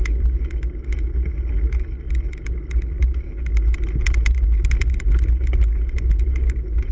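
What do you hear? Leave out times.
Ride noise from a cyclocross bike on a bumpy grass, leaf and dirt course, heard through a handlebar-mounted camera. A continuous low rumble of wind and vibration on the microphone sits under frequent rattles and clicks as the bike jolts over the ground.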